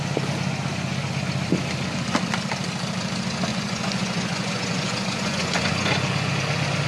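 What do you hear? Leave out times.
Lifted Toyota pickup's engine running at low revs as it crawls over logs and roots, slowly getting louder as it comes closer. A few sharp knocks stand out above the engine.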